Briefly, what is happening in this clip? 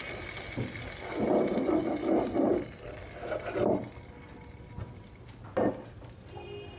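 Hot ghee tadka with spices sizzling in the dal in a steel pressure cooker.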